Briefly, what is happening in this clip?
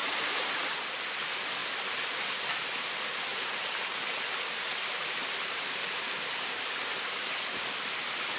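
Rushing water of a rocky forest stream and small waterfall: a steady hiss.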